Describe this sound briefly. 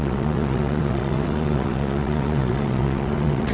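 A steady low hum made of several fixed tones over a noise haze, unchanging throughout.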